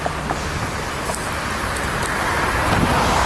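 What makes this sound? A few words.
ambient noise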